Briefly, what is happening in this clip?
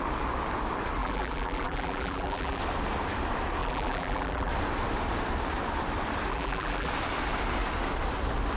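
Road traffic on a rain-wet city street: a steady wash of tyre and engine noise with a low rumble, swelling and fading several times as vehicles pass.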